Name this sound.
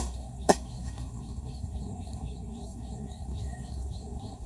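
animal call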